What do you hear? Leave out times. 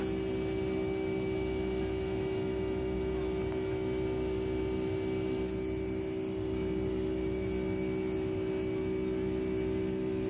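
Boeing 757-200 jet engines heard from inside the cabin during the climb after takeoff.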